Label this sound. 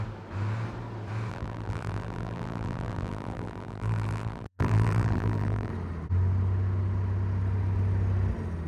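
diesel engine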